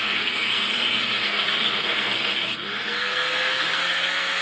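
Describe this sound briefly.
Skil angle grinder cutting into steel rebar tied in a reinforcement cage, with a steady high grinding whine.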